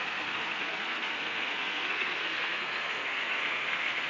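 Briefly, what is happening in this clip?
Small waterfall rushing: a steady, even hiss of falling water.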